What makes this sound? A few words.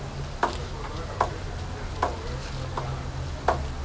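clicking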